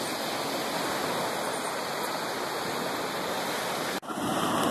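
Steady, even rushing hiss of outdoor background noise, broken by an abrupt cut about four seconds in.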